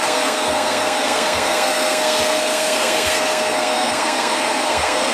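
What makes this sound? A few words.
electric motor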